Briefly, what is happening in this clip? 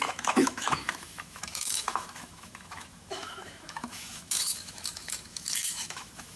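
Scissors snipping and fingers pulling tangled hair off a vacuum cleaner's brush roll: an irregular run of clicks, snips and scratches against the plastic floor head.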